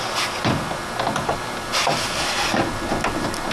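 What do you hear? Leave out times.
Scattered light clicks and knocks of a hand-held Phillips screwdriver and screws being started into the plastic flange of a MAXXFAN roof vent, with handling of the fan housing.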